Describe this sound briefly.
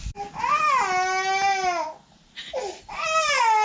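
Baby crying: two long wavering wails.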